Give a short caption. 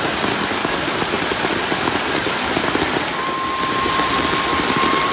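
Steady, fairly heavy rain falling, a dense patter of many small drops hitting surfaces.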